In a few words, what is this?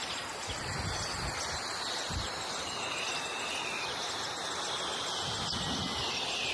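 ambient noise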